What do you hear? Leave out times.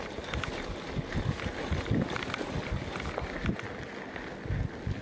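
Wind buffeting the microphone of a camera riding on a moving mountain bike, over the rolling noise of its tyres on a dirt trail, with scattered light clicks and rattles from the bike.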